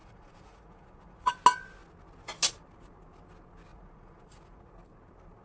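Steel kitchen utensils clinking against a small steel bowl: two ringing metal clinks about a second in, then two sharper ones just under a second later.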